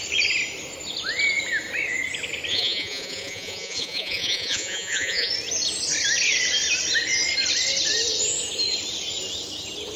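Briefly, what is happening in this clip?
Many small birds chirping and trilling over one another in a dense, continuous chorus that swells and fades in waves.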